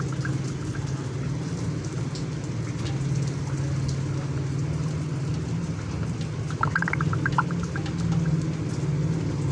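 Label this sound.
vehicle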